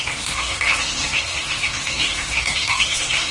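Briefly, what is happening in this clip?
Broth dripping and splashing as pieces of flatbread are dipped in a pot and spooned over the bread, with a few light spoon clicks against the bowl.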